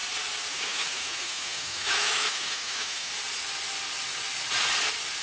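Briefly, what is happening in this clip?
Angle grinder grinding the rough edges off a steel workpiece: a steady, harsh grinding with a high motor whine, growing harsher a few times as the disc bites harder.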